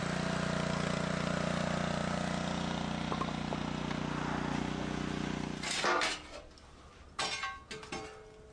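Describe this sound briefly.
Small gasoline engine of a 24-ton log splitter running steadily.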